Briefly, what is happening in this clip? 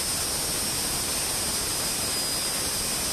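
Corded circular saw with a Diablo metal-cutting blade cutting through stainless steel sheet.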